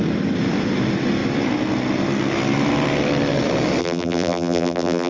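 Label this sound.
motorcycle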